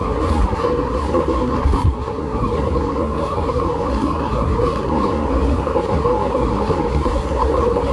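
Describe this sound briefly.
Steady low rumble of riding noise picked up by a camera mounted low on a bicycle: tyres rolling on asphalt, with wind and vibration on the microphone.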